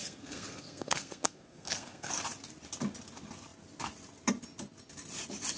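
Kitchen knife cutting cabbage on a cutting board: bursts of quick, crisp scratchy slicing strokes with quieter pauses and a few light clicks between.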